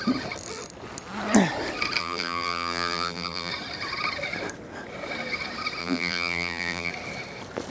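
A spinning fishing reel cranked steadily while a fish is reeled in on the line: a whirring with a high squeal from the reel. The cranking pauses briefly about half a second in and again about four and a half seconds in.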